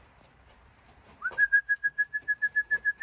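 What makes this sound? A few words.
whistle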